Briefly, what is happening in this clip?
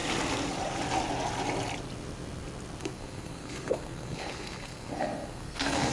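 Water running in two spells.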